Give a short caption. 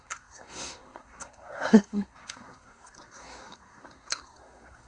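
Close-up eating mouth sounds from someone eating with their fingers: scattered lip smacks, finger licking and chewing.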